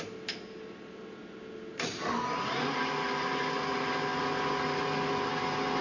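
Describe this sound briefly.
Style 410 CNC lathe spindle and chuck.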